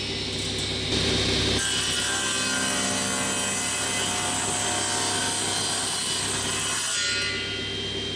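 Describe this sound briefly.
A power saw switched on, running steadily while a block of sapele mahogany is fed through it.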